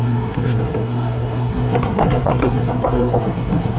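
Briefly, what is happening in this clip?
Small hand tools scratching and clicking against a smartphone's parts during disassembly: irregular light taps and scrapes over a steady low electrical hum.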